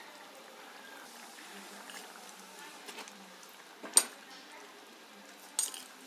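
A metal ladle stirring cooked dal and green tomatoes in a clay pot, with soft wet stirring sounds and one sharp clink of the ladle against the pot about halfway through, then a lighter knock near the end.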